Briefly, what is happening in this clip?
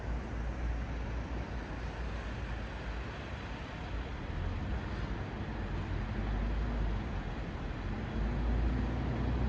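Road traffic at a city intersection: a steady wash of tyre and engine noise from passing vehicles.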